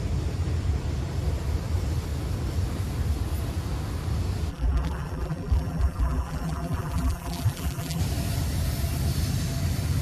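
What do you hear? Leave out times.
A freight train of tank cars rolling past, its wheels on the rails making a steady heavy rumble.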